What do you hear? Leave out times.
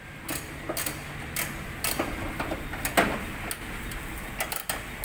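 Irregular clicks and clacks of hand work on a car's front end.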